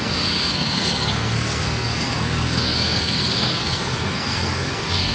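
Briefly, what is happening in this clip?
Animal calls.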